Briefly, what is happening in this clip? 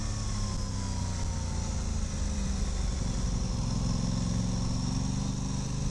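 Aprilia Tuono 660's parallel-twin engine pulling up through the revs under acceleration.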